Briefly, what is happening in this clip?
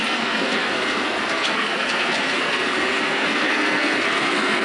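Model train running along the layout track.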